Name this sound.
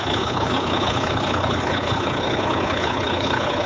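truck engine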